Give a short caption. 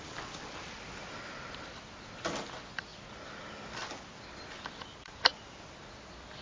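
Siamese kittens playing with toys on a rug and wooden floor: scattered soft scuffles and rustles with a few sharp clicks.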